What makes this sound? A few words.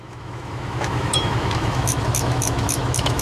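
cordless ratchet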